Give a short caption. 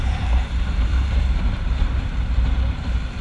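Wind rushing over the microphone over the running engine of a Hozaka 150 GNX single-cylinder motorcycle cruising along a road.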